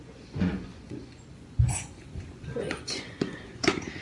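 Knocks and clicks of stirring a toothpaste-and-glue mix in a clear cup: a low thump about two seconds in, then a few short sharp clicks near the end.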